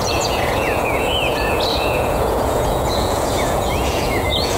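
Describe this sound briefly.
Several songbirds singing and calling, with short chirps and rapid trills throughout, over a steady low background rush.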